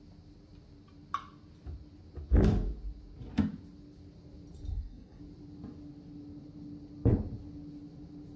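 An interior door being handled and pushed open: a few separate knocks and thuds. The loudest comes about a third of the way in, and another comes near the end. A faint steady hum sits underneath.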